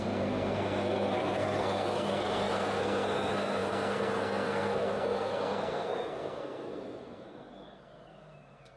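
Hoover Discovery bagless cylinder vacuum cleaner running at full power, then switched off by docking the wand and floor tool in its parking slot; about two-thirds of the way through, the motor winds down with a falling whine.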